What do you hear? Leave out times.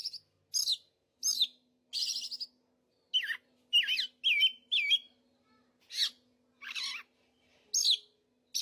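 Oriental magpie-robin singing.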